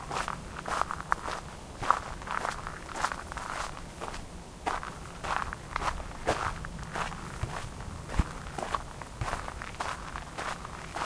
The sound of footsteps on summer dry coarse sand on a forest path.